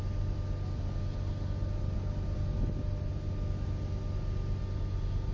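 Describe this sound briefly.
A ferry's engines and machinery running steadily during docking: a loud low hum with several constant tones above it, and a rush of noise from wind and sea.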